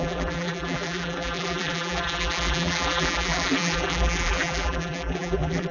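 Small ocean waves washing up onto a sandy beach, a steady wash of surf, with wind buffeting the microphone.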